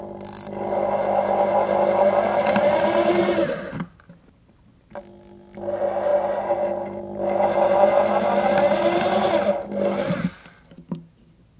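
Small electric drill with a twist bit boring into a small piece of softwood, run twice for about four seconds each with a short pause between. The motor's pitch sags as each run stops.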